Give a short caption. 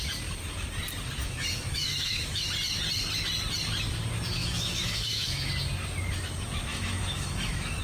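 Nestling songbirds begging from the nest with repeated high thin chirps while a parent bird stands at the nest.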